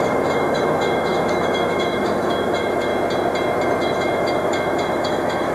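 Diesel locomotive rumbling slowly through a grade crossing, with the crossing signal's bell ringing steadily at a few strokes a second.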